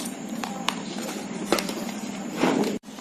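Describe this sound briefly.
Irregular small clicks, taps and rattles as an electric egg boiler is taken apart: a screwdriver working on a wire terminal, and the plastic base and steel heater plate knocking together, over a steady low hum.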